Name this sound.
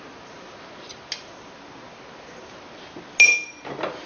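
spoon and jar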